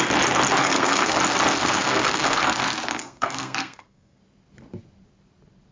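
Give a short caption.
Many glass marbles rolling and clattering down wooden marble-run tracks and clicking against one another, a dense continuous rattle.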